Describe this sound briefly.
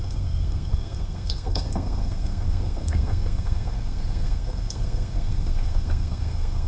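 Donuts frying in hot oil in a steel bowl: a light, steady sizzle with small crackles, over a low hum.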